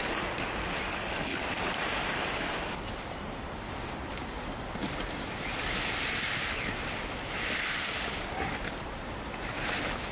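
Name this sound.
rustling foliage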